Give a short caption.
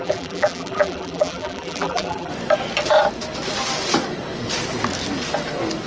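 Gopchang (intestines) sizzling in a hot pan while metal spatulas scrape and stir them.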